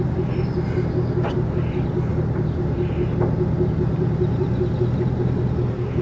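Tow vehicle's engine running steadily at low speed as it pulls a boat trailer slowly across pavement, a continuous low hum with a brief knock about a second in.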